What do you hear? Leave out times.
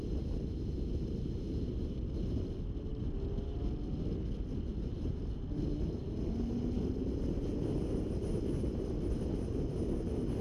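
A car driven at speed around a racetrack, heard from on board: a loud, steady rush of wind buffeting the microphone mixed with engine and tyre noise.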